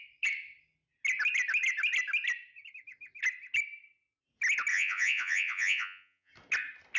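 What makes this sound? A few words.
bulbul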